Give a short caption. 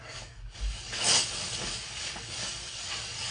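A plastic protective wrap being pulled and slid off a new flat-screen TV, rustling steadily.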